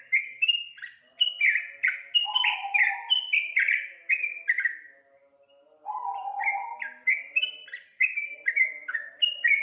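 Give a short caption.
Yellow-vented bulbul (trucukan) singing.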